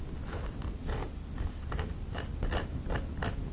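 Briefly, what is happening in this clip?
Thin pointed tool scratching and picking along a scalp through hair, heard very close up: quick runs of crisp little scratches and ticks with short pauses between them.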